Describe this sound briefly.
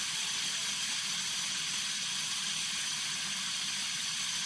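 Electric grinder running steadily at full speed, milling dried chickpeas, mung beans, red lentils and corn into fine powder.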